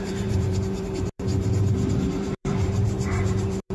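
Colored pencil scratching back and forth on paper in short strokes as a drawing is coloured in, over a steady low electrical hum. The sound cuts out briefly about every second and a quarter.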